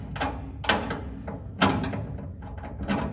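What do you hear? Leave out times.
Metal brake line being bent by hand and worked into place under a truck: a run of irregular clicks, taps and knocks of the tubing and hands against metal.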